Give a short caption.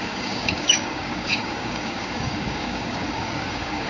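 Red crayon rubbed across drawing paper in coloring strokes over a steady background hiss.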